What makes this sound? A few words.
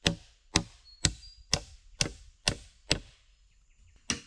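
hammer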